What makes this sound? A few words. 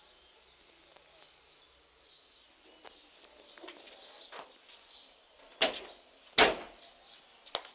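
knocks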